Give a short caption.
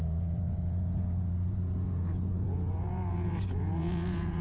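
UTV (side-by-side) engine running hard at steady high revs.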